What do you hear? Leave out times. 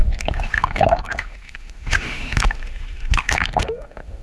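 Water splashing and sloshing around a camera at the sea surface as it dips under and comes back out, in irregular sharp splashes with stretches of gurgling.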